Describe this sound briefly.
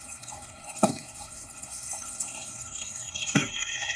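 A spade chopping into dry, hard soil.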